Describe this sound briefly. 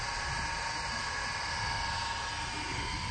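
Fountain running: a steady motor whine over the constant rush of the water jet.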